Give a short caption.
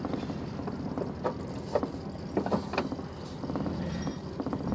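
Vehicle driving slowly over a rough dirt yard, heard from inside the cab: steady low engine and road rumble with scattered rattles and clunks throughout.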